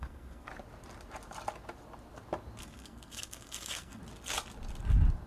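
Plastic wrapping on a trading-card box rustling and tearing as it is unwrapped by hand, with scattered small clicks and a crinkly stretch about three and a half seconds in. A dull thump about five seconds in.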